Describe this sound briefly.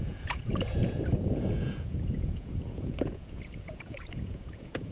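Water sloshing and splashing around a landing net holding a large musky, with scattered sharp clicks and splashes as hands work the lure's hooks free.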